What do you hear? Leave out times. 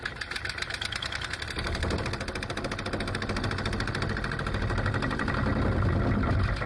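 Homemade three-cylinder, single-acting pneumatic engine with a rotary valve, running on compressed air, its exhaust puffing in a fast, even rhythm.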